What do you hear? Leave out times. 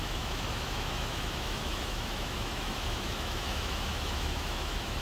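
Steady rushing noise of wind and a ship's churning wake, over a low, even hum from the ship's engines.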